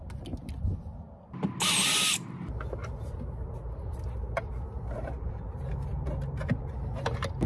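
Cordless drill/driver backing out a cover screw in one short burst about one and a half seconds in, followed by scattered light clicks as the plastic cover of the power control board is handled and pulled off.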